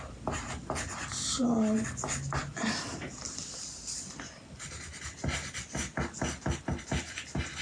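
Pencil writing on paper: a quick run of faint scratching strokes. A brief murmur of a voice comes in about one and a half seconds in.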